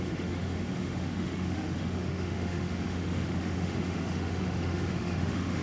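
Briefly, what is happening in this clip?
Kubota DC-105X rice combine harvester running while harvesting: a steady diesel engine hum over the rush of its machinery.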